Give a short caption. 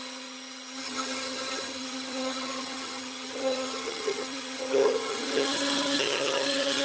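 X-Carve CNC router spindle running with a steady whine.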